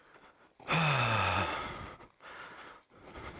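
A man's long, breathy sigh that falls in pitch, about half a second in. It is followed by faint crunching footsteps on gravel.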